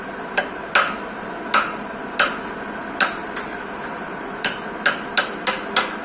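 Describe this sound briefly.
Sharp metallic taps of a tool working on the front end of a stripped four-cylinder engine block's crankshaft: a few spaced strikes.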